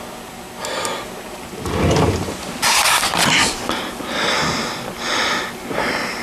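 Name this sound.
breathing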